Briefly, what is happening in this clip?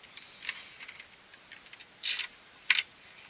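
Light scattered clicks and short scratchy scrapes of a screwdriver and wire ends being handled at the terminals of a heat pump control box, about half a dozen in all.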